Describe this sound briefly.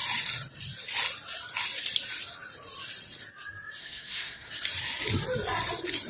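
Dry roasted spices (dried red chillies, curry leaves, lentils and seeds) rustling and crackling as a hand scoops them by the handful into a steel mixer-grinder jar, in irregular crisp rustles and rattles.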